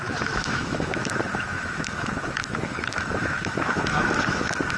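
Wind and sea noise on a boat-mounted camera, with irregular sharp clicks and knocks about every half second to a second, typical of chop slapping against an inflatable boat's tube.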